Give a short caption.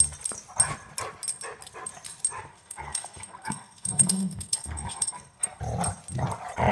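An English pointer and an Italian greyhound puppy play-fighting.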